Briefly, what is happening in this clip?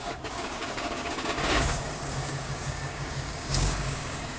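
620 hp Cummins ISX inline-six diesel truck engine, just started, running at a steady low idle with scattered clicks and knocks.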